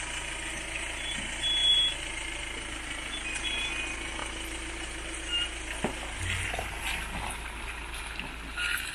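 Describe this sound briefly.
Vehicle engine running steadily while driving.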